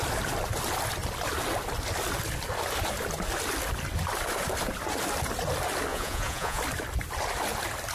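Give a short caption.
Wind rumbling and buffeting on the microphone over a steady wash of water sloshing and splashing, while moving slowly through floodwater.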